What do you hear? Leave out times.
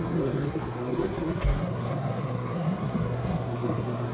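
Steady low mechanical hum.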